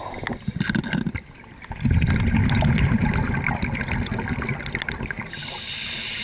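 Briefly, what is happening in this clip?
Scuba diver's regulator breathing heard underwater.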